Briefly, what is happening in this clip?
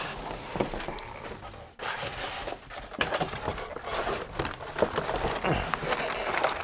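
Handling noise of a cardboard box being opened and a plastic-bagged RC monster truck lifted out: irregular rustling and scraping of cardboard with crinkling of the plastic bag and a few light knocks.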